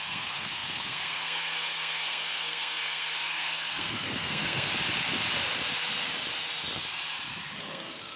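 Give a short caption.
Grinding wheel running with a metal buckle piece pressed against it to clean it up: a steady motor hum under a loud grinding hiss that drops away briefly several times.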